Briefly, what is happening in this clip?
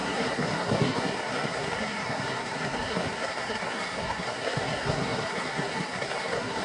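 Steady hum of a running motor, holding several faint steady tones, unchanging throughout.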